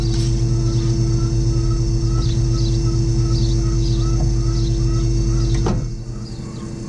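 A steady machine hum that stops about five and a half seconds in. Behind it are faint, regular chirps, a few each second.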